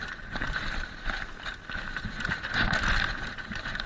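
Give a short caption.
Full-suspension mountain bike descending a rough, rocky trail: tyres crunching over loose stones, with the bike rattling and knocking irregularly over the rocks.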